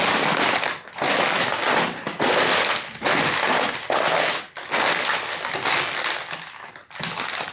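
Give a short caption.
A McDonald's paper carrier bag being stamped flat under Nike sneakers, crumpling and crushing in about seven loud bursts. The first burst is the loudest.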